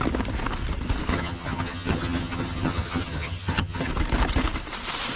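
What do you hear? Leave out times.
Mountain bike rolling fast down a rocky trail strewn with dry leaves: tyres crunching over leaves and stones, with frequent knocks and rattles from the bike over the rough ground and a constant low rumble.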